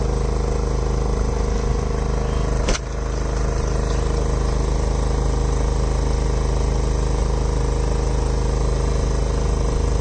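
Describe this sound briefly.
An engine running steadily aboard a small fishing boat, an even low drone.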